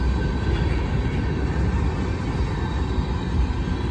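Freight cars of a manifest train rolling past, steel wheels on rail making a loud steady rumble with a faint high-pitched squeal.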